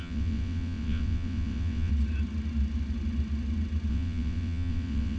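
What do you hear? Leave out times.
Steady cabin noise in the cockpit of a Cessna Citation X business jet in flight: a deep, even rumble of airflow and engines with a steady hum above it.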